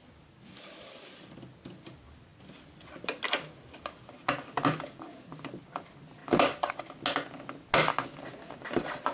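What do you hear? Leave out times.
Hard plastic toy parts clicking and knocking as a cover piece is handled and pressed onto a Playmobil jet ski: an irregular scatter of sharp clicks.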